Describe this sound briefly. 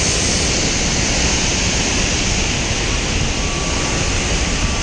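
Gauri Kund waterfall: a silt-laden river plunging into a rock gorge, giving a loud, steady rushing roar of falling water.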